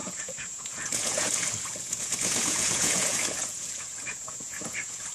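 Khaki Campbell ducks splashing and flapping in a shallow plastic pool of water: a quick run of small splashes and water patter, heaviest in the middle.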